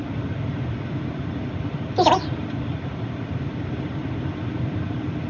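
A single brief pitched cry, about two and a half seconds in, over quiet room tone with a low steady hum.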